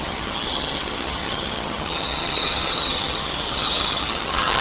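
Aviary ambience: a steady rushing noise, with high, thin bird calls coming and going over it several times.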